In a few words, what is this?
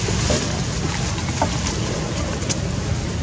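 ambience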